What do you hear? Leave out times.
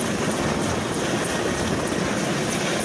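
Rotor and turbine noise of a low-flying Mi-17-type military transport helicopter, a loud, steady beat of its main rotor close overhead.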